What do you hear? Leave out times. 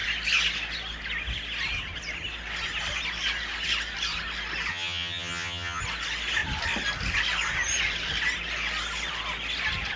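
A dense outdoor chorus of many birds calling, chirping and squawking together without a break.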